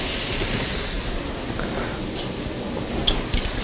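Salmon fillets searing in about a tablespoon of hot oil in a stainless steel frying pan, a steady frying sizzle. A few sharp clicks come near the end.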